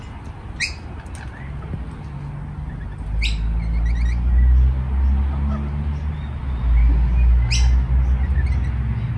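Lorikeets giving a handful of short, sharp high calls, spaced a few seconds apart. Under them a low rumble swells through the middle and is the loudest sound.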